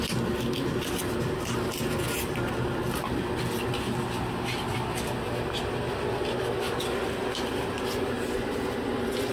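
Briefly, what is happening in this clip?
Cockatoo's beak handling paper dollar bills.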